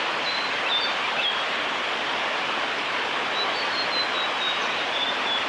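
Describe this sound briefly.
Male blue-and-white flycatcher singing.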